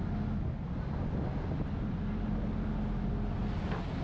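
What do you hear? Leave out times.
Chao Phraya Express Boat's engine running steadily under water and wind noise.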